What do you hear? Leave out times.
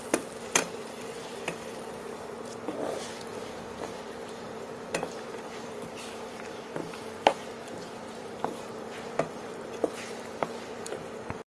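Olive and apple chutney sizzling in a hot nonstick pan as liquid is poured in.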